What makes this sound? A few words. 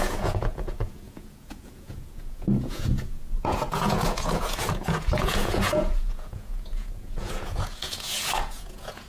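paper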